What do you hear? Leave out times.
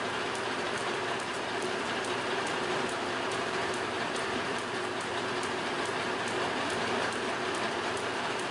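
Hamilton metal lathe running: a steady machine hum with a quick, even clatter of its gears.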